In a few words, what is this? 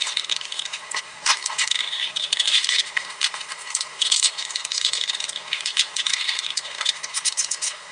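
ratchet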